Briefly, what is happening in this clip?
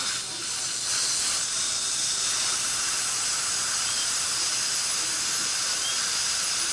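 High-speed dental drill whining and hissing under its water spray as it cuts through an old dental bridge to section it for removal, easing off briefly a few times.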